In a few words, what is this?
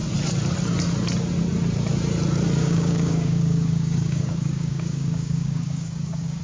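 vehicle engine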